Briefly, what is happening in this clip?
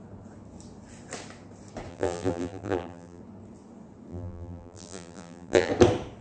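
Cardboard box being cut open and handled: a blade scraping along the taped cardboard, with scattered knocks and rustling of the flaps.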